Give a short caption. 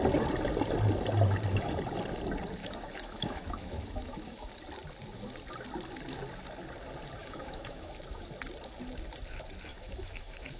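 Scuba diver breathing through a regulator, heard through an underwater camera housing.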